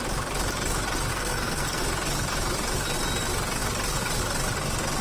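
Tractor diesel engine running steadily with an even throb, heard close up from the operator's seat.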